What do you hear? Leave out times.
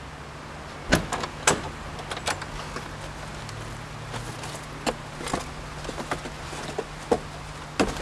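Cardboard produce boxes and a car's open boot being handled.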